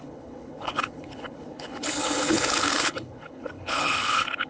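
Scraping and rubbing on the amplifier's metal bottom cover as its screws are fitted by hand. There is a click about a second in, a scrape of about a second at the two-second mark, and a shorter one near the end.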